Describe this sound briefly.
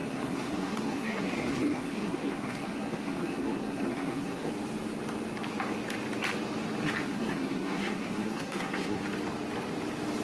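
A steady low mechanical hum with scattered light taps, scratches and scrabbles from kittens' paws and claws on cardboard scratchers and a hardwood floor.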